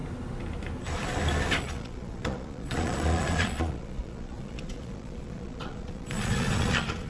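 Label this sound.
cordless drill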